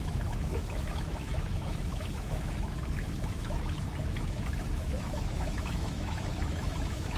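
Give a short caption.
Steady pouring and trickling of water over a constant low rumble.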